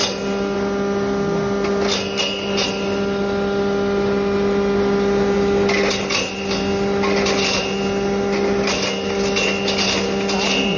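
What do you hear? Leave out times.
Mini turmeric grinder's electric motor running with a steady hum, overlaid by irregular bursts of clattering and rattling as dried turmeric pieces are fed in and broken up in the grinding chamber.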